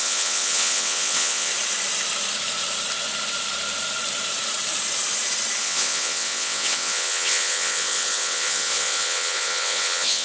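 Water jetting from a hose into a small homemade hydro-power model and spinning its turbine: a steady rushing hiss of spray, with a faint steady whine running under it.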